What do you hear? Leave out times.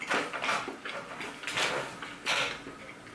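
A person eating: chewing a mouthful of food, with about five short wet mouth noises spread unevenly.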